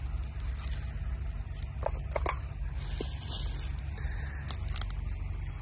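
Baked buns being torn by hand and dropped into a stainless steel dog bowl, with a few sharp clinks, the loudest a close pair about one and a half seconds in, over a steady low rumble.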